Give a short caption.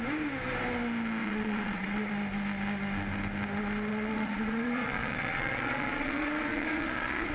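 Onboard sound of a Lotus 91's Cosworth DFV V8 at racing speed, its note rising and falling through gear changes and corners.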